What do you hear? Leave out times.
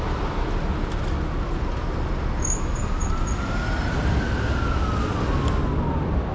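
Steady city street traffic rumble heard from a moving car.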